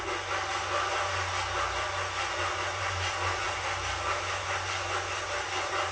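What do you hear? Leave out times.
Tool scraping clay on a mug turning on an electric pottery wheel.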